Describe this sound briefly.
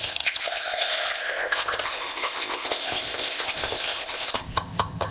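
A wire whisk clinks and scrapes rapidly against a glass bowl while beating egg yolks.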